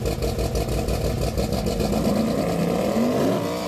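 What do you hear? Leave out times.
Loud drag-race car engine running hard at the strip, revs rising and falling.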